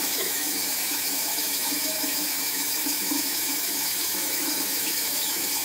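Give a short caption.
Bathroom sink tap running steadily into the basin during face washing, with a few brief knocks and splashes.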